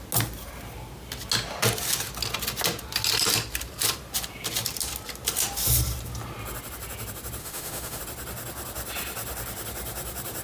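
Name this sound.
colored pencil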